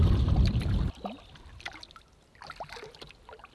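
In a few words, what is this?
canoe paddle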